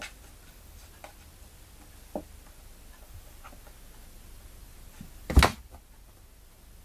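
A few light taps and scuffs of kittens' paws on a wooden shelf, then a loud thump about five and a half seconds in as a black kitten tumbles off the shelf and lands.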